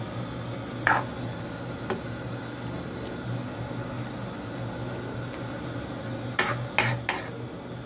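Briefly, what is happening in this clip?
Metal ladle stirring a wok of soupy curry, clinking against the wok's metal side: a couple of single clinks early.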